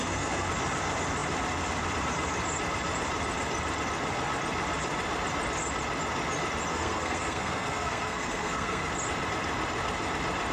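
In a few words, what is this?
boat motor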